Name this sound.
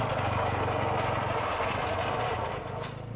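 engine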